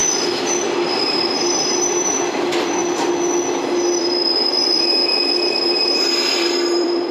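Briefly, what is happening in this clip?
JNR 115 series four-car electric train running into a station and slowing, its wheels rumbling and clattering as the cars pass close by.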